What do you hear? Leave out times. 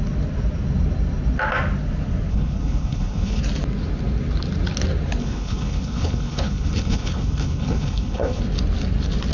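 Hands in disposable gloves rubbing and turning raw chicken pieces in a glass bowl: soft rustling and many small clicks.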